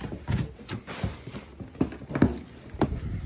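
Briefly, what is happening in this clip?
Stapled cardboard shipping box being ripped open and handled, with crumpled brown packing paper rustling. A string of sharp snaps and knocks runs through it.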